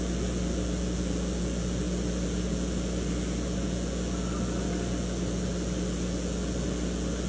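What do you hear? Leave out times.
Steady hum and hiss of a large legislative chamber's room tone held in silence.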